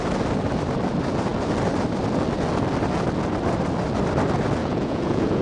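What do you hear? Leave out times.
Strong wind buffeting the camera microphone, a steady loud rushing rumble.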